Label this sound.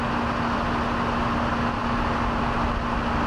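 fire engine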